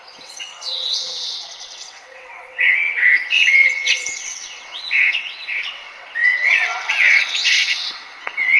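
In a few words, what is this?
songbird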